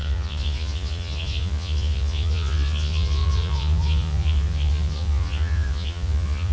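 Small birds chirping: a rapid, irregular stream of short high chirps, over a low steady rumble.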